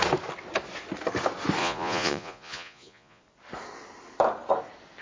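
Large cardboard packing box being opened by hand: flaps scraped, bent and folded back with rustling, scraping and light knocks for about three seconds, then a short lull and a few more brief handling sounds.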